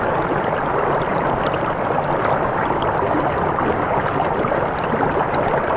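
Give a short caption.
Steady babbling and gurgling of a flowing creek.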